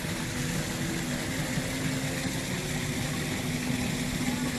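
Steady low mechanical hum under an even wash of background noise.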